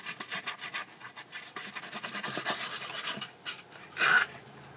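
Black felt-tip marker scribbling back and forth on a cardboard toilet-paper tube, a quick run of scratchy rubbing strokes. About four seconds in comes one short, louder rustle, then the scribbling stops.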